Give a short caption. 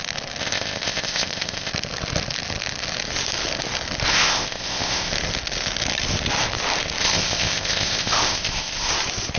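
A small fire of wet dead spruce twigs being lit: scattered small crackles and clicks.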